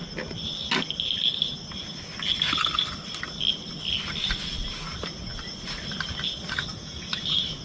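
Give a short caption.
Insects chirring steadily in a continuous high-pitched drone. Scattered clicks and knocks from camp gear being handled come over it.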